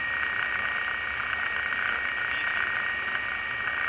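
Diamond DA20 light aircraft's piston engine idling while taxiing, heard inside the cockpit as a steady drone with a steady high tone running through it.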